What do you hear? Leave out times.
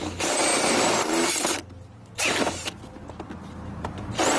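Cordless drill run in about five short bursts, its bit enlarging a hole in a plastic scooter body panel.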